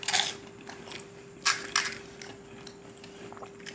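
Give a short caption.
Crisp, hollow pani puri (golgappa) shells cracking and crunching as they are broken open and bitten, with chewing, in irregular crunches and clicks. A faint steady hum runs underneath.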